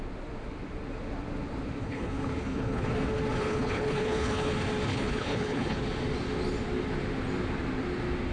On the platform waiting for the train, Message broadcasting station, Sony PCM D50 + Soundman OKM II